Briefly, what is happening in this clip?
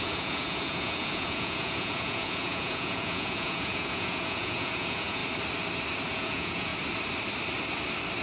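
Boeing 737-800's CFM56-7B turbofan engines running at idle as the airliner taxis in: a steady jet rush with a high, constant whine.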